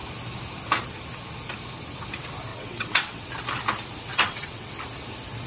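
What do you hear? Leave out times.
Tire shop work noise: a steady low machine hum with scattered metal clicks and knocks as a tire is worked onto a wheel on a tire changer and the wheel is handled at a wheel balancer.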